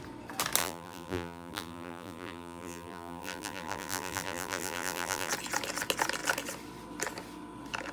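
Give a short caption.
Wire whisk beating pancake batter in a plastic mixing bowl: rapid runs of clicks and taps as the wires hit the bowl. A few separate knocks come first.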